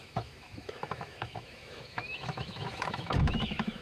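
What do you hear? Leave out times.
Scattered clicks and knocks of handling.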